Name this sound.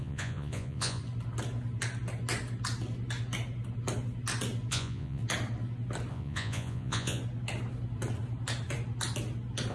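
tap shoes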